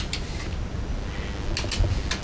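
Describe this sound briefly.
Computer keyboard typing, quiet, in several short runs of keystrokes with pauses between them.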